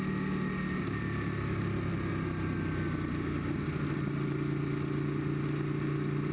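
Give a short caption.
Onboard sound of a sportbike's engine at speed on a racetrack, heard from a camera mounted on the bike.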